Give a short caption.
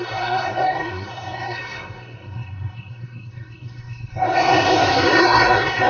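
Kansas City Southern diesel freight locomotive's multi-chime air horn sounding for a road crossing.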